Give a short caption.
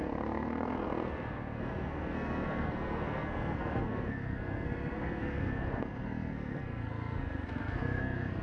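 Honda CRF250L's single-cylinder four-stroke engine running under load on a dirt track, its pitch rising and falling again and again as the throttle opens and closes through the turns.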